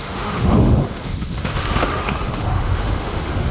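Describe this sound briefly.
Downhill mountain bike descending fast over a dirt trail, heard from the rider's helmet camera: tyres rumbling over dirt and leaves, with the bike rattling and knocking over bumps.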